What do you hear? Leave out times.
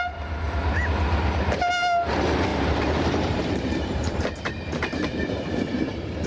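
A CFR Class 65 (060-DA) diesel-electric locomotive sounds its single-tone horn.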